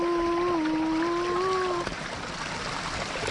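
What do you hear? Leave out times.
A small spring trickling and splashing in a thin stream down stacked rock slabs, a steady rush of water.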